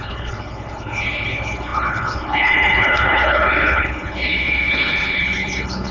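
An animal calling repeatedly: about six drawn-out, wavering cries, the longest over a second, over a steady low hum.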